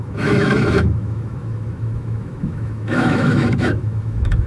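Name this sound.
chainsaw file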